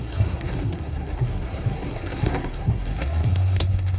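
Rain hitting a car's roof and windshield, heard from inside the car: a steady hiss broken by many scattered sharp ticks of drops, over a low rumble from the moving car. A low steady hum swells near the end.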